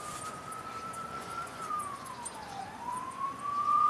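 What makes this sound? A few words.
siren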